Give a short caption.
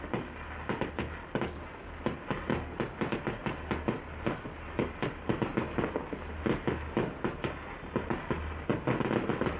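Fireworks display.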